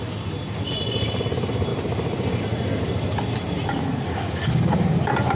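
Petrol dispenser running as fuel flows through the nozzle into a scooter's tank: a steady hum, with a few sharp clicks about three seconds in and a louder stretch of clicks near the end.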